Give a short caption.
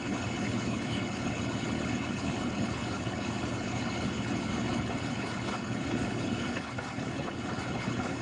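VT614 diesel multiple unit running along the line, a steady diesel engine drone mixed with running and wind noise, heard at an open window.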